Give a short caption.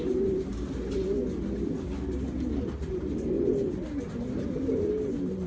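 Buchón Gorguero pouter pigeons cooing: a low, wavering coo that goes on without a break, with calls overlapping.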